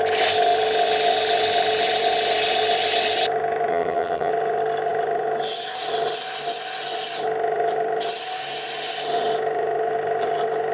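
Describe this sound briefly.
Pillar drill running steadily, its motor giving a constant hum, as a Forstner bit bores into the centre of a green conifer log section. The bit bites in four spells, each adding a hiss of wood being cut over the hum.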